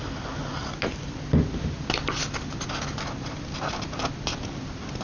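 Glued cardstock being handled and pressed together at the seam: light paper rustles and scattered taps, the loudest a soft knock just under one and a half seconds in.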